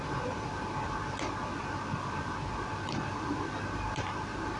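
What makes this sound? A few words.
computer mouse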